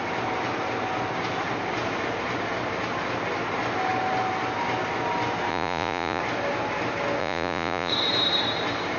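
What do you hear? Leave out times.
GE U18C (CC 201) diesel-electric locomotive idling at a standstill, its V8 diesel engine running with a steady low drone.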